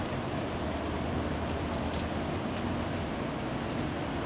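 Steady low drone of a big container barge passing close by, with an even wash of water and wind noise over it and a few faint high ticks.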